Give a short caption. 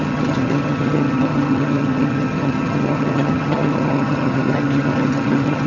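Machine tool running with a steady hum, its pitch unchanging, while metal is being machined.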